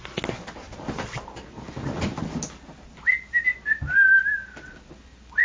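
Rustling and a few knocks as someone gets up from a desk chair. Then a person whistles two short phrases of a tune, each a few notes stepping down in pitch.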